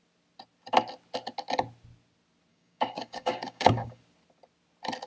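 Marking knife scoring a hinge line into a wooden board along a metal marking gauge. Several short scratching strokes come in three bursts, the first about half a second in, the second about three seconds in and the last near the end.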